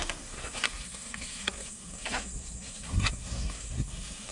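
A sheet of paper rustling and crackling as it is pressed and smoothed by hand against a car's fabric headliner, with a few soft handling thumps about three seconds in.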